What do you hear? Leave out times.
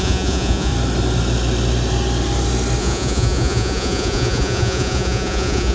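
Heavy diesel engines of concrete mixer trucks and excavators running steadily at idle.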